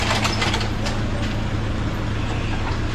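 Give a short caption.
A vehicle engine idling steadily, with bursts of metal clicks and rattles as a wheel clamp is fitted onto a van's front wheel.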